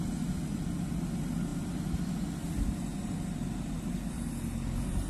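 JCB 3DX backhoe loader's diesel engine running steadily as the rear backhoe arm digs, with a couple of soft low thumps.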